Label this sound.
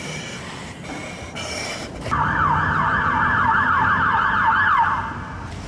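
siren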